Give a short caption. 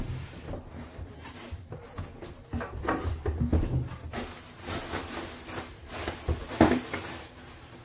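A large cardboard shipping box being handled and opened on a wooden table: irregular scraping and rubbing of cardboard, knocks as the box is tipped and moved, and flaps being pulled open.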